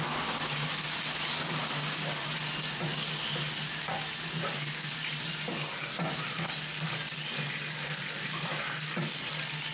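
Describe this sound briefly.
Oil sizzling steadily in frying pans where floured chicken drumsticks and chopped vegetables are frying, while a spatula stirs the vegetables and knocks against the pan several times.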